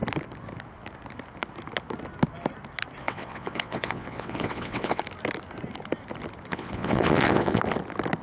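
Football being kicked and headed in a passing drill: a string of sharp, irregular thuds of boot and head on ball, with a louder rush of noise about seven and a half seconds in.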